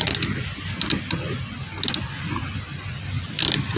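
Ratchet wrench clicking in several short, uneven bursts as it turns 1/4-inch bolts in the brake drum's two threaded puller holes, forcing the drum off the hub.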